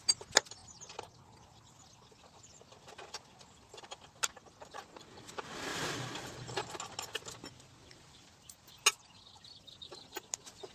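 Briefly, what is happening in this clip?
Scattered sharp metal clicks and knocks as the painted sheet-steel housing of a grass chopper is handled and fitted during assembly.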